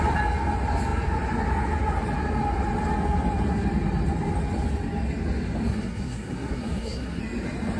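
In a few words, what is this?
freight train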